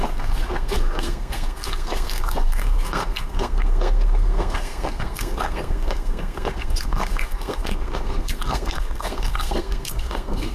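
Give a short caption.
Close-miked biting and chewing of a whole shell-on prawn, the shell crunching in rapid, irregular clicks throughout, with a steady low hum underneath.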